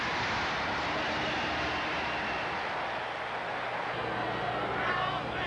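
A large stadium crowd cheering as a steady roar after a pass play, easing slightly near the end.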